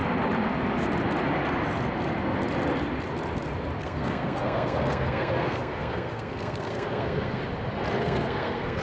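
Jet engines of a Boeing 787-9 Dreamliner on final approach with its landing gear down, a steady rushing engine noise as the airliner flies past low toward the runway.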